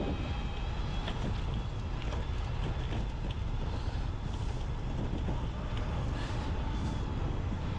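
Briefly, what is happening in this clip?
Road traffic heard from a moving bicycle: a steady low rumble.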